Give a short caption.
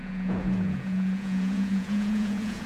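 A steady low engine drone fades in from silence with a rushing noise.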